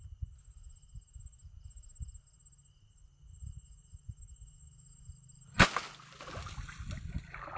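A pole swung to strike a white-breasted waterhen roosting in streamside branches: one sharp whack nearly six seconds in, a lighter knock right after, then a couple of seconds of rustling and thrashing. Insects trill steadily in the background.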